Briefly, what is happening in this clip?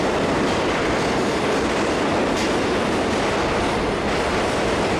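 New York City subway train coming into an underground station.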